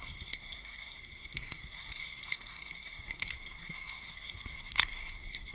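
Seawater splashing and lapping against a camera held at the surface by a swimmer, with a few sharp splashes, the loudest about four and a half seconds in.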